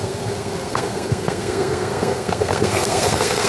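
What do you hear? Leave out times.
A cat licking a kitten up close.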